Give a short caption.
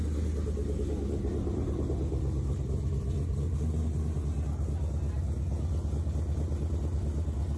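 Freshly built Ford Coyote 5.0 V8 running on its first start through a headers-back JBA exhaust, idling steadily.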